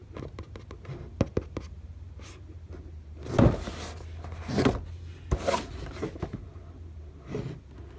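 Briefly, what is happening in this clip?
Hands handling and turning a cardboard retail box, with light rubbing and scraping and a few knocks.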